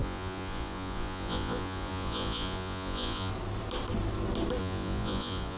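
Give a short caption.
Small tactile push buttons on a breadboard transmitter circuit being pressed over and over.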